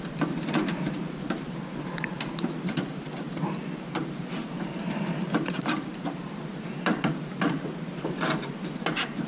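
Scattered small clicks and taps as hands work a quad-port Ethernet card into its slot in a thin-client PC's chassis.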